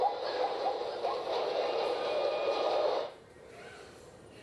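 Movie trailer soundtrack playing through a portable DVD player's small built-in speaker. It cuts off sharply about three seconds in as the trailer ends, leaving a faint steady hiss.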